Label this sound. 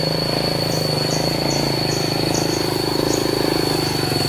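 motorcycle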